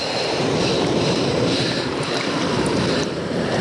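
Steady rush of a small, clear mountain creek flowing over stones, heard close to the water, with a few faint splashes.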